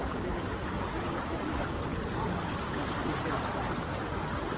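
Steady rush of shallow seawater washing and splashing through a tidal rock pool as people wade through it, with faint crowd voices behind.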